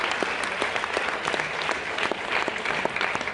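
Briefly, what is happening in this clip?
A crowd applauding.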